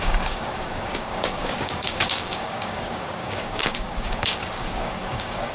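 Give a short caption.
Cat-teaser wand toy being played with the cats: scattered light clicks, taps and rustles.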